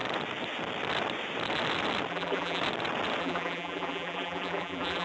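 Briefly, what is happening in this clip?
Violent thunderstorm wind with driving rain buffeting a security camera's microphone: a loud, unbroken rushing noise that surges with the gusts.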